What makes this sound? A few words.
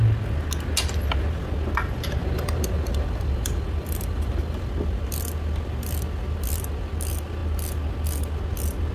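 hand tools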